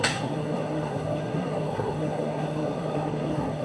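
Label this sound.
utensil knocks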